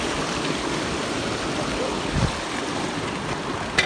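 Steady rush of a stream's running water, with a single sharp click near the end.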